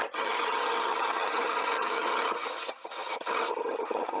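Static and hiss from a National communications receiver's speaker while it is tuned across the shortwave bands, with no station voice coming through. A sharp click comes just after the start, and the hiss dips briefly about three seconds in.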